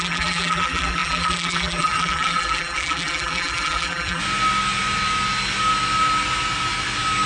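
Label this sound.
model airplane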